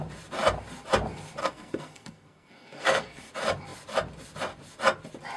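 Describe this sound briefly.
Chris Reeve Sebenza 21 knife blade (S35VN steel) shaving curls off a wooden stick, one short scraping cut after another.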